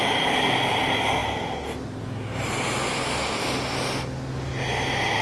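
A woman's slow, audible breathing during a held yoga balance: three long breaths, each about two seconds, with short pauses between.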